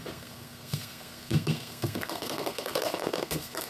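Hollow plastic surprise eggs clicking and clattering against each other as a hand rummages among them and handles one, a quick run of small sharp clicks and rustles starting about one and a half seconds in.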